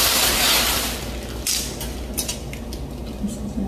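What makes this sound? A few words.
wrapping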